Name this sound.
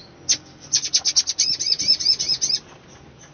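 sunbird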